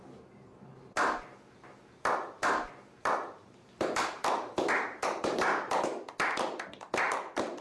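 Slow clap from a small group of men: single hand claps, each ringing out briefly, come over a second apart at first. From about halfway more clappers join and the claps speed up to several a second.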